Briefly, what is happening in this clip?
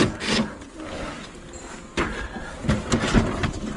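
A cordless drill-driver is at work on the plastic front panel of a stand air conditioner, with irregular clicks, knocks and plastic rubbing as the panel is handled.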